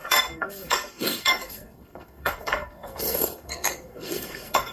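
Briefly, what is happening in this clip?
Metal spoons clinking against ceramic and glass bowls during a meal.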